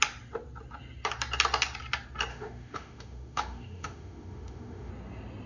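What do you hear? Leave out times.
Hand socket ratchet clicking in short runs as its handle is swung back and forth, turning a motorcycle battery terminal bolt.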